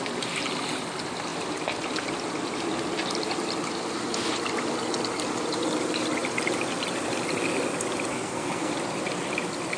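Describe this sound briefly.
Water running and bubbling steadily in an aquaponics fish tank.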